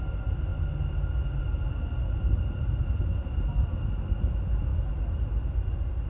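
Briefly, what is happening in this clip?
Dubai Metro driverless train running, heard inside the car: a steady low rumble under several whining tones, some of them sliding down in pitch as the train slows.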